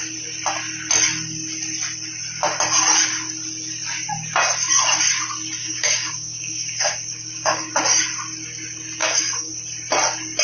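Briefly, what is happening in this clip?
Flat metal spatula stirring elbow macaroni in a kadai, scraping and clinking irregularly against the pan over a steady sizzle from the hot masala.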